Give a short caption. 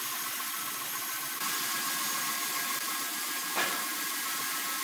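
Horizontal band sawmill cutting lengthwise through a squared log of red incense wood: a steady hiss of the blade in the wood with a thin high whine.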